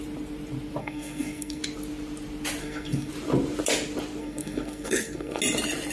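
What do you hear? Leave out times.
Metal fork and spoon clinking and scraping against glass plates as food is scooped up, in irregular sharp clinks, with soft chewing between them and a steady low hum underneath.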